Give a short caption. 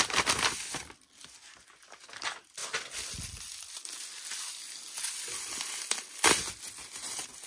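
Kraft paper envelope and plastic bubble wrap crinkling and rustling as they are handled and unwrapped.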